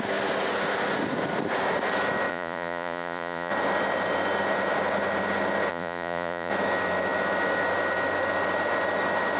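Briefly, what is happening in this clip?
York air conditioner running steadily: the compressor and fan give a constant whir over a low hum.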